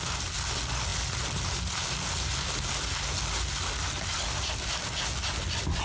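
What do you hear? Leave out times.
Toy poodle in labour panting hard with open mouth, her breathing irregular: the laboured breathing of a whelping dog in pain.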